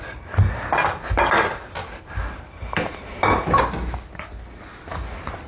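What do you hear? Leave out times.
Kitchenware being handled on a counter: irregular knocks and clinks of pans and utensils, about a dozen in all.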